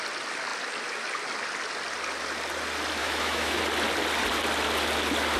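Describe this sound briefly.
Small stream running steadily over a shallow riffle.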